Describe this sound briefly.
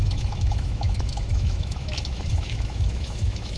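Engine coolant draining from a 2003 Toyota Camry's opened radiator drain petcock, pouring and splashing in a steady stream, over a steady low rumble.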